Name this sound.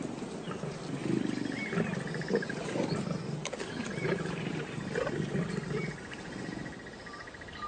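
lion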